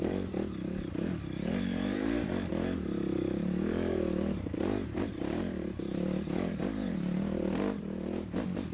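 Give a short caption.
Honda CRF250R's single-cylinder four-stroke engine, its pitch rising and falling constantly as the throttle is worked.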